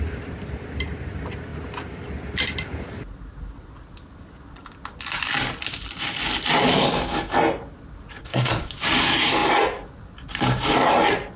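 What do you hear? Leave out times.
A fork's tines dragged lengthwise through spring onion stalks on a plastic cutting board, shredding them into thin strips.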